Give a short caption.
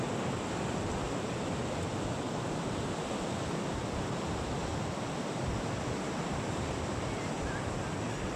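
Steady rush of ocean surf mixed with wind on the microphone, an even noise with no distinct knocks or voices.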